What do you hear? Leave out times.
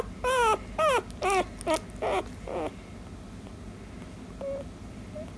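Eight-day-old Labrador retriever puppy whimpering: about seven short, high squeaks in quick succession, each falling in pitch.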